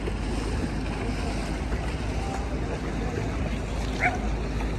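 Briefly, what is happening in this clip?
Steady wash of canal water around a moving gondola, with a low rumble of wind on the microphone.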